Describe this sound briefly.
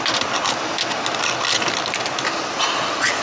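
Plastic ice scraper chipping and scraping a thick glaze of ice off a car's side mirror: a quick run of sharp cracks and clicks as the ice breaks away.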